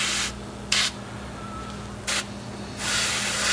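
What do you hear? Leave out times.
Airbrush spraying paint in hissing bursts.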